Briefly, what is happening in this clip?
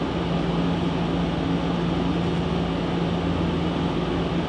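Steady background hum with an even hiss, unchanging throughout.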